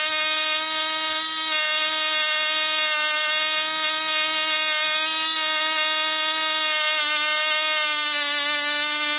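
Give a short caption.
Vintage Cox Tee Dee .049 two-stroke glow engine running flat out on 25% nitro fuel, swinging a 5x3 APC propeller at about 19,500 rpm. A steady, high-pitched buzz.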